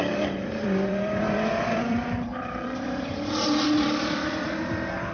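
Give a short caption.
Two drift cars in tandem passing close at high revs, their engine note rising.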